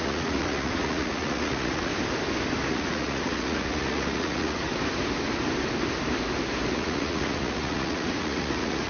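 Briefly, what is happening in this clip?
River water pouring over the crest of a low concrete dam spillway and churning below it: a steady, loud rush of falling water.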